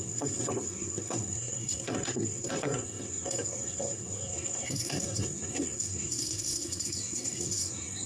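A steady high-pitched insect trill, with scattered clicks and knocks from fishing rods and gear handled in a small boat.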